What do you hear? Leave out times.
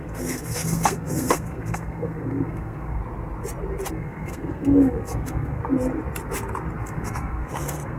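Small scissors snipping through craft paper in a series of quiet, scattered cuts.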